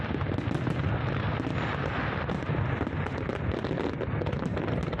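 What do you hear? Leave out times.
Large aerial fireworks display: shells bursting one after another in a continuous stream of booms and crackles, with no pause.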